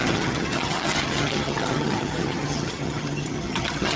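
Checkout-counter noise: a steady low hum with scattered clicks, knocks and rustles as goods and bags are handled.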